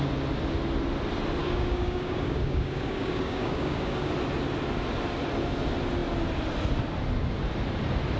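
Propeller aerobatic plane's engine droning overhead, its pitch sagging slightly in the later part, under heavy wind noise on the microphone.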